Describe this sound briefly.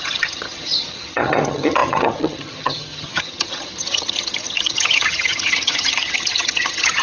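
Water pouring and splashing in two long pours.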